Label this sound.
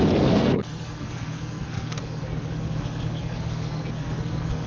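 car engine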